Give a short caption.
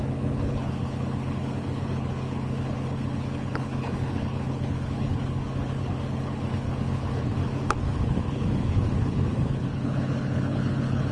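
Fishing boat's engine running with a steady drone.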